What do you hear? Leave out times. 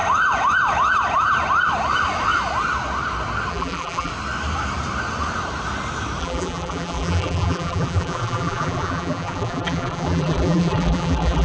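Emergency vehicle siren in a fast yelp.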